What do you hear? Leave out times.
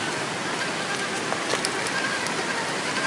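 Whine of a radio-controlled crawler's brushless electric motor (Hobbywing QuicRun Fusion 1800KV), its pitch stepping and gliding up and down with the throttle, over a steady hiss of rain.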